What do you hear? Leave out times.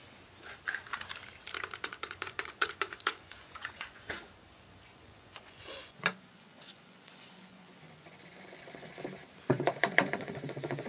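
3000-grit sandpaper backed by a flat metal block, rubbed back and forth along a steel knife blade in runs of quick rasping strokes with short pauses between.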